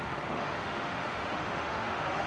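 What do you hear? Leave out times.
Interior running noise of a 373 series electric train heard from a passenger seat.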